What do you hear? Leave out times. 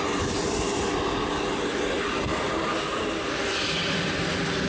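Small Bauer shop vac running in blower mode, its hose pushing air through a hot tub's pump and jet plumbing to clear out leftover water before winter.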